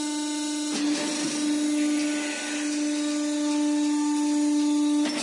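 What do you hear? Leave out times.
Gas-cylinder homogenizer running after start.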